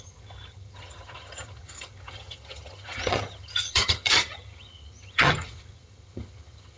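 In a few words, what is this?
cereal pouring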